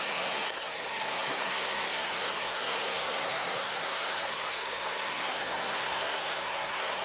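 O-gauge model freight train running close by on metal three-rail track: a steady, loud rushing hiss of wheels and motor.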